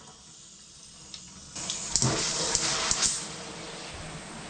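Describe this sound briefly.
Water spraying from a handheld high-pressure shower head into a bathtub, its spray changing several times as the head is switched through its settings.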